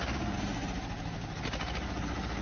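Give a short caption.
Diesel tractor engine running steadily.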